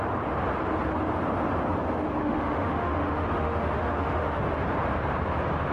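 Steady rumble of an approaching EP2K DC electric locomotive and its passenger train, heard from a distance, with a faint steady hum.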